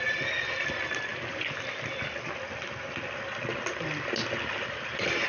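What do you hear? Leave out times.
Curry gravy bubbling in a wok, with a few sharp metal clinks from the spatula and steel bowl against the pan as raw chicken pieces go in.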